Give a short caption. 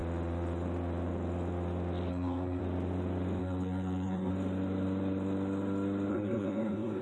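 Toyota 22RE four-cylinder engine of a pickup truck pulling under way, its revs climbing slowly and steadily.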